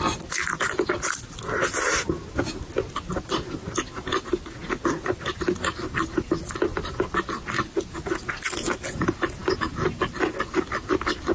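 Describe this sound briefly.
Close-miked chewing of braised pork humba and rice.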